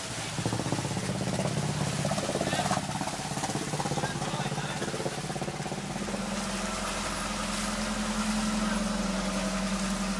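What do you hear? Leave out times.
Inboard engines of small motor cruisers running slowly as they pass close by.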